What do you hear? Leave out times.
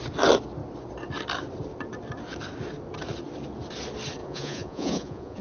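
Steel trowel scraping and rubbing mortar along a masonry block, an irregular run of short scrapes and clicks as excess mortar is cleared from the joint.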